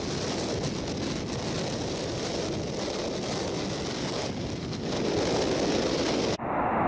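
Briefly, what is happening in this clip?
Wind blowing on the microphone over storm surf breaking on the shore, a loud steady rush.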